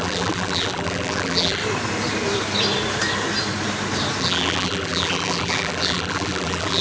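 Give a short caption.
Animal chirping: many short, high chirps repeating irregularly, with a few brief held notes among them, over a steady low hum.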